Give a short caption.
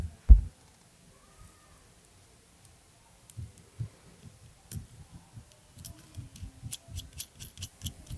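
Steel tweezers clicking and ticking against a brass pin-tumbler lock cylinder and its plug while it is being taken apart.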